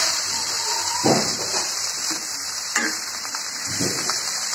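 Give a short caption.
Cubed potatoes and gourd sizzling in hot oil in a wok as a metal spatula stirs them, with a handful of sharp scrapes and knocks of the spatula against the pan spread through.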